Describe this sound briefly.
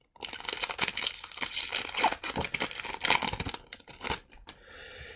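Foil Magic.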